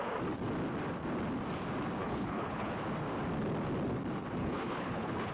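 Ice grinding and crunching along the hull of a 140-foot Bay-class icebreaking tug as it pushes through broken river ice: a steady, rough rumble.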